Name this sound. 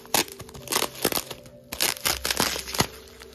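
bubble wrap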